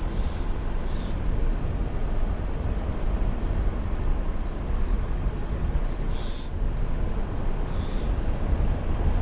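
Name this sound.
insect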